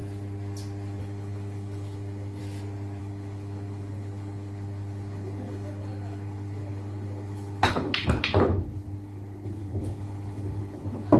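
A steady low electrical hum, then a sharp click of a pool shot about seven and a half seconds in, followed by a brief burst of voices and ball sounds. Another hard knock comes about a second before the end.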